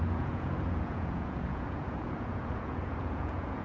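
Steady outdoor vehicle and traffic noise, with a low engine hum that fades about one and a half seconds in.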